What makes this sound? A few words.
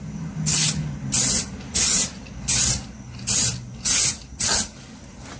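spray paint can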